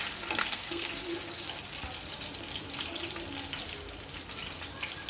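Green chillies and cumin seeds frying in a little hot oil in a non-stick kadhai: a soft, steady sizzle with scattered small crackles.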